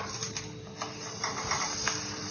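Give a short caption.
Spoon scraping and tapping against a stainless steel plate while spreading and levelling thick, sticky halwa.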